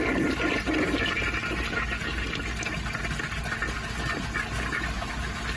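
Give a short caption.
A 1955 Eljer Duplex toilet flushing.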